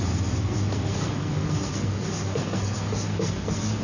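Dry-erase marker writing on a whiteboard: a quick, irregular run of short, faint strokes as words are written, over a faint steady low hum.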